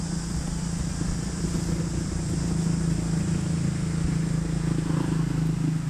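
A motor running steadily, heard as a low hum that grows a little louder in the middle, over a faint high hiss.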